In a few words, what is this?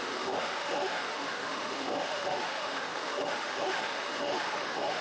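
chainsaw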